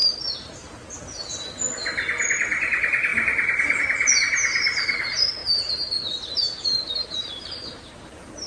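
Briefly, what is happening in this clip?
Small forest birds twittering in short, high-pitched chirps throughout, faint overall.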